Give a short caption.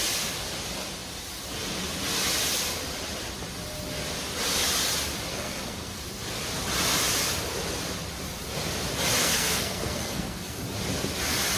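Steam locomotive pulling a train away.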